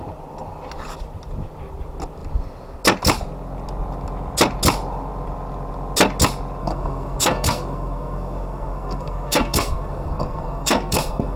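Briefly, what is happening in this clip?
Pneumatic nail gun firing nails into pine boards.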